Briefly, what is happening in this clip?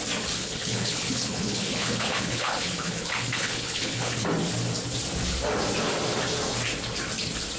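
Shower running.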